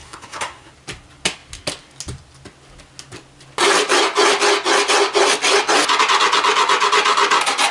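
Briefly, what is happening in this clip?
Grip tape being put on a skateboard deck.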